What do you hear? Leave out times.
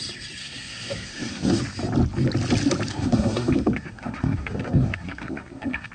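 Water slapping and lapping against a plastic sit-on-top kayak hull, with many small knocks and a few louder rushing bursts.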